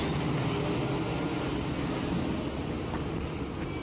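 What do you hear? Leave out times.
Highway traffic going by: a steady road rumble of passing vehicles.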